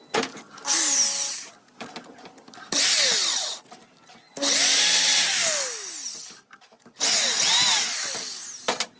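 Electric drill boring holes through a washing-machine drum spider made of thick plastic, in four runs of one to two seconds each. The motor's pitch falls away as each run ends.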